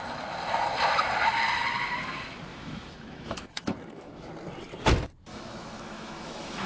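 A road vehicle passes close by, its noise swelling and then fading with a rising whine over about two seconds. A few sharp clicks follow, then one loud thump about five seconds in.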